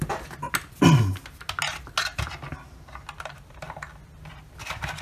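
Irregular clicks and taps of a small plastic LED projector being handled and its power plug pushed in and wiggled, with a faint steady low hum in the second half.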